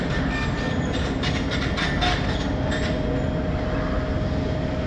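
Railway train noise: a steady rumble with a constant hum, and a run of light clattering clicks between about one and three and a half seconds in.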